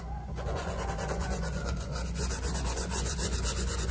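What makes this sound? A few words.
crayon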